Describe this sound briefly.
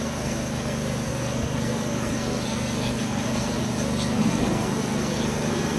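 Quadcopter drone's motors and propellers humming steadily in flight.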